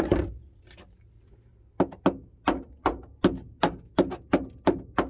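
Hammer tapping the rusty steel rear floor pan of a Ford Cortina Mk4 to test the metal for rust-thinned spots. There are a couple of knocks at the start, then after a short pause about a dozen quick, sharp taps, roughly four a second.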